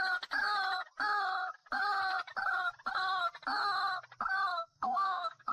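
White-breasted waterhen giving its repeated 'ruak ruak' call, about two calls a second, each about half a second long.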